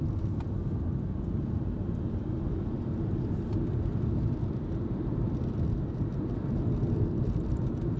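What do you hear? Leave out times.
Steady low rumble of a car's engine and tyres on the road, heard from inside the cabin while driving.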